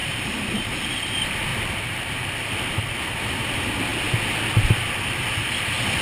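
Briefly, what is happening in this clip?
Snowboard sliding down groomed corduroy snow: a steady rushing hiss of the board on the snow mixed with wind on a helmet-mounted microphone, growing louder as speed builds, with a few sharp knocks along the way.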